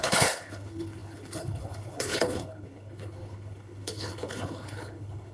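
The aluminium plate that served as a lid clanks against the aluminium cooking pot. A metal slotted spoon then scrapes and stirs the freshly cooked rice against the pot in a few strokes, over a steady low hum.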